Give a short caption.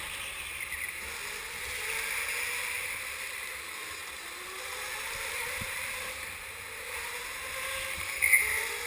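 Go-karts running on the track, heard from on board: motor whine rising and falling in pitch as the karts speed up along the straights and slow into the corners, over a steady rushing noise.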